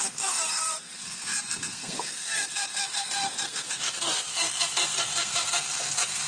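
Handheld angle grinder with an abrasive disc grinding the cut edge of a helmet shell: the motor's whine under a steady high hiss of the disc on the shell.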